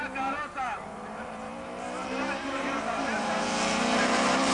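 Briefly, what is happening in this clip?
Drag-racing cars at full throttle down the strip, their engine note growing steadily louder as they approach.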